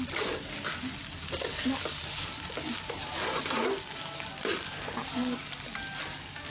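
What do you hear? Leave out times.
Rice stir-frying in a stainless steel wok: a steady sizzle with irregular scrapes and clanks of a metal spatula against the pan.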